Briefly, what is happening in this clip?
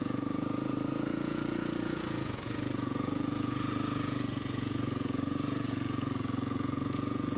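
Motocross dirt bike engine running under way, mostly held at steady revs.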